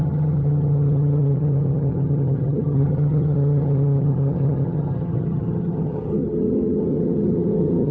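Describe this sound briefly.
Motorcycle engine under way with wind rush: a steady cruising note for about half the time.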